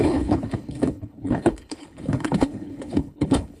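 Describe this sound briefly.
Rummaging through makeup products: plastic cases and containers knocking and scraping together as they are handled, in irregular clatters.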